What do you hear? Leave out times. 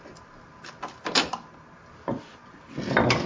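Hand tools and metal parts working on a car's front brake line fitting and hose bracket.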